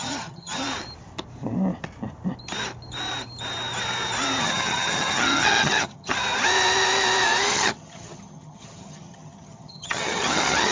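Cordless drill driving wood screws through a small brass hinge into a wooden door frame: a few quick trigger blips to start the screws, then three longer runs of the motor whining, its pitch wavering as the screws bite and seat.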